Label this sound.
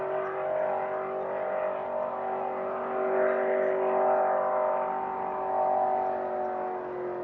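boat engine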